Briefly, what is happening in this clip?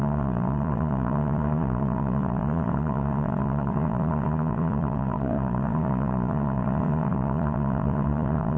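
Royal Enfield Scram 411's air-cooled single-cylinder engine running at a steady cruise, with road and wind noise underneath.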